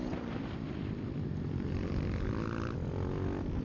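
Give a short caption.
Onboard sound of a small racing motorcycle's engine at full race pace: repeated rises and falls in pitch as it accelerates out of corners and backs off into them.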